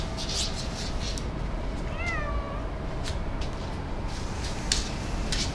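A calico cat gives one short meow about two seconds in, rising then falling in pitch. A few light ticks sound around it over a faint steady hum.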